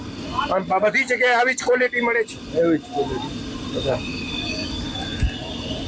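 A man talks for about two seconds, then steady background noise with no distinct event.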